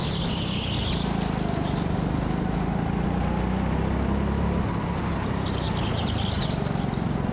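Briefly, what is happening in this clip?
Go-kart engine running hard at racing speed, heard from the driver's seat.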